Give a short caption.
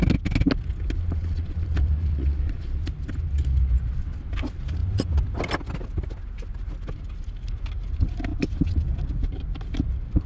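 Steel hand tools and a bearing puller clinking, tapping and scraping against a machine spindle shaft and a steel bench plate as the puller is bolted up, in irregular clicks and knocks over a low hum.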